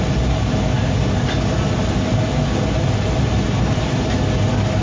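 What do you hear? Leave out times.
Steady drone of a commercial kitchen's extractor hood and lit gas wok burners.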